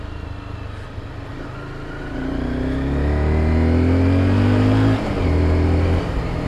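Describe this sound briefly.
Sport motorcycle engine pulling away.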